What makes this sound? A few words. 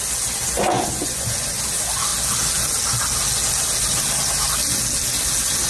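water tap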